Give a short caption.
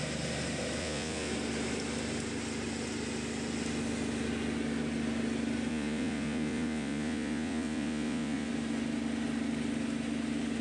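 A fishing boat's engine running steadily: a constant drone.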